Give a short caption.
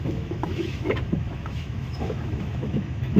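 Scattered light clicks and knocks of hands handling a plastic diesel fuel filter housing and its hose fittings under a car bonnet.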